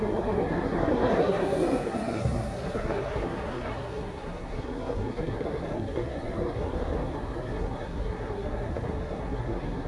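Ocean surf breaking and washing over the sand, a steady rushing noise that swells a little louder between about a half and two and a half seconds in.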